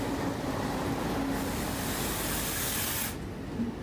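WDG3A diesel locomotive and its passenger coaches passing close at speed: a loud steady rush of engine and wheel noise. A high hiss rises over it and cuts off suddenly about three seconds in.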